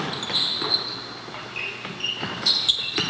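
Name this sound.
basketball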